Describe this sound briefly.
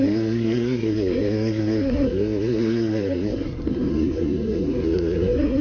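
Dirt bike engine working hard on a steep hill climb, its revs rising and falling constantly as the throttle is worked.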